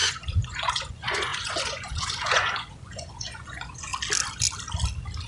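Shallow water lapping and dribbling at the shoreline, faint and irregular, with a few low thumps of wind on the microphone.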